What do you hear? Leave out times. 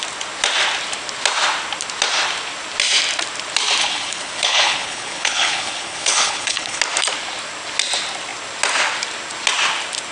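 Machete chopping into a small log.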